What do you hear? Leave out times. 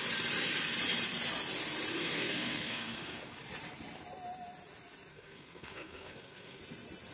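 EP2K electric locomotive and its passenger coaches approaching and rolling past on the rails: a continuous rumble and hiss of wheels on track that grows louder as the locomotive comes alongside.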